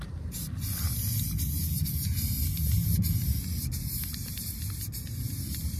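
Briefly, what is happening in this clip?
Aerosol spray paint can spraying.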